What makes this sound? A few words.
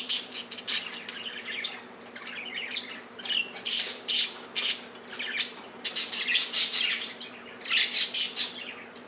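budgie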